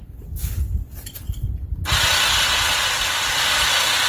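A 2,500 lb electric winch on an engine hoist, switched on about halfway through and running steadily for about three seconds, drawing in its cable. Before it starts there are a few light clicks and rustles as straps are handled at the load.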